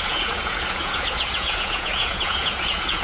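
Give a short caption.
Steadily running stream water with songbirds singing over it in fast trills of rapidly repeated high notes.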